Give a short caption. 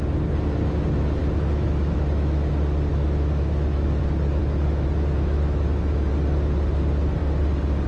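Cub light plane's piston engine and propeller running steadily in flight, heard from the cockpit.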